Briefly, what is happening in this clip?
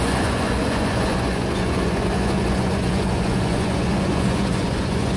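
Diesel locomotives of a CSX freight train, GE Evolution-series units in the lead, approaching and passing close under power: a steady low engine drone with the rumble of wheels on rail.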